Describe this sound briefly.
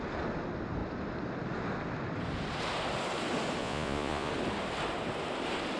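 Whitewater rapid in a river canyon.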